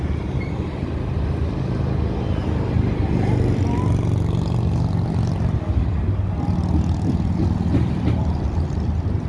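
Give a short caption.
Double-stack container freight train rolling past.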